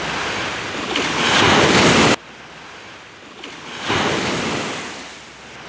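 Small waves washing up a sandy beach. A loud surge of surf about one and a half seconds in cuts off suddenly, then a softer wave swells and fades away.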